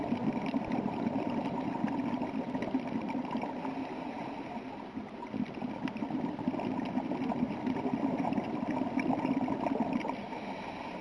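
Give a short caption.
Underwater noise heard through a dive camera's housing.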